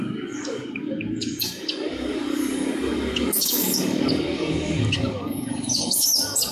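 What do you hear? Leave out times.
Short, high-pitched animal chirps in quick clusters.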